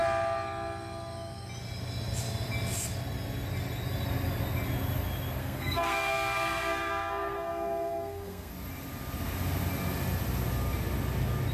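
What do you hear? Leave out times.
Caltrain diesel locomotive approaching and passing at close range, its engine a steady low rumble under repeated horn blasts.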